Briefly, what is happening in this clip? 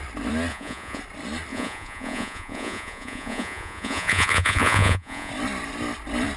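Enduro dirt bike engine revving up and down in quick bursts as it is ridden over a rough, muddy trail.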